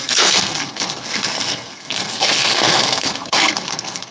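Packaging rustling in a few short bursts as a package is handled and opened by hand.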